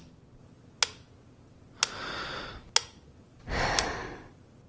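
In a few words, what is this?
metronome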